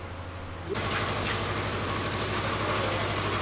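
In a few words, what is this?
motor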